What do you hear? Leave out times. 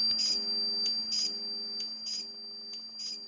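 Homemade ZVS oscillator and high-voltage transformer driving a magnetron, giving a high-pitched whine over a low hum, noisy because the oscillator runs in the audio range.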